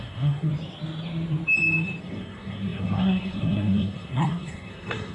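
Pencil writing on paper, faint scratching with two sharp ticks near the end, over a low hum that comes and goes. A short high chirp sounds about one and a half seconds in.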